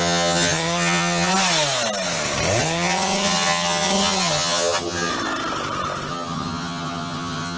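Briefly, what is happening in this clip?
Petrol chainsaw idling.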